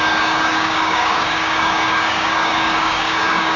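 Handheld electric heat gun running steadily, its fan blowing hot air with a constant hum under the rush of air, force-drying fresh touch-up paint.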